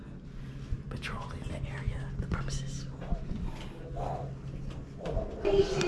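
A sigh, then soft whispering and hushed voices over a steady low hum.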